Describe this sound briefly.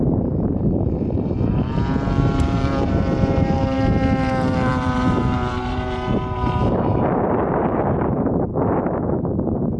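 Yak-55 aerobatic plane's nine-cylinder radial engine and propeller droning overhead.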